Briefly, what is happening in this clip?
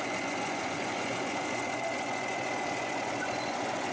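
Caterpillar D9 crawler dozer's diesel engine running loud and steady as the machine moves.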